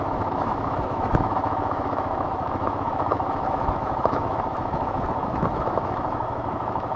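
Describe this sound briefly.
Royal Enfield Himalayan's single-cylinder engine running at a steady pace while riding over a loose gravel track, with scattered clicks of stones and gravel under the tyres.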